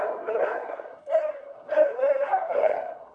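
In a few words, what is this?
dogs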